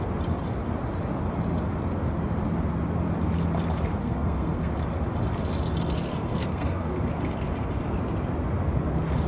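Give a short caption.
Spinning reel being cranked to bring in a fish.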